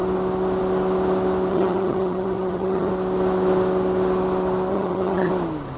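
A pan-tilt security camera's motor running as the camera turns: a hum that rises in pitch as it starts, holds steady for about six seconds, then drops in pitch and dies away near the end.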